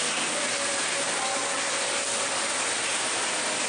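Steady rush of running water, with a faint low hum beneath it.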